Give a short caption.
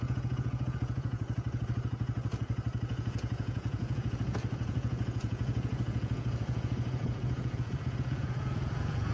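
Engine of a moving vehicle running steadily, a low even drone throughout.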